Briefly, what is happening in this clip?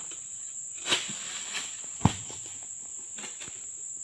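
Oil palm harvesting with a manual egrek, a sickle on a long pole: scattered clicks and scrapes as the blade cuts at the palm crown.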